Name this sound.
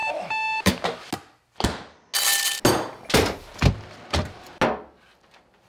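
alarm clock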